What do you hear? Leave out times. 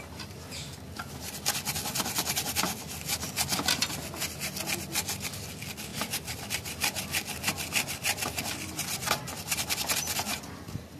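A small brush scrubbing the solder joints of an amplifier's selector switch on the back of a circuit board, in rapid back-and-forth strokes.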